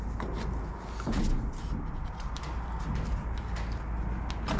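Scattered light clicks and knocks of hands working with objects, with two louder thumps, one about a second in and one near the end, over a steady low rumble.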